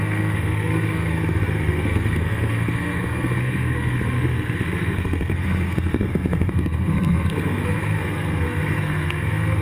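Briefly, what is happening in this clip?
IMCA stock car's V8 engine running hard under racing load, heard from inside the car, a steady loud engine note that rises and falls slightly in pitch around the dirt oval.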